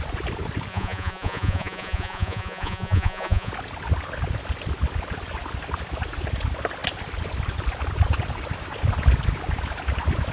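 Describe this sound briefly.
Steady rain against a window, a dense hiss full of small drop ticks.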